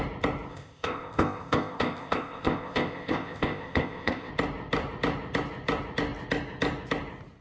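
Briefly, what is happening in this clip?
Claw hammer driving a nail into a wall.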